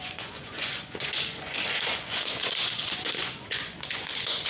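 Thin clear plastic protective wrap crinkling and rustling in irregular bursts as it is peeled off a new iPad Pro.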